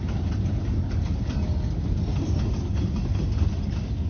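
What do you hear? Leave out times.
Freight cars of a departing train rolling past: a steady low rumble of steel wheels on rail, with clicking from the wheels over the track.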